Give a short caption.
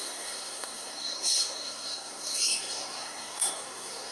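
Birds chirping in short calls.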